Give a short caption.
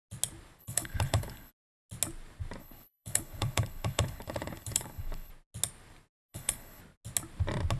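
Computer mouse and keyboard clicking in short runs of quick ticks, with spells of dead silence between the runs.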